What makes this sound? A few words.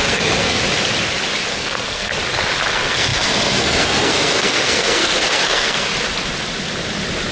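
rushing noise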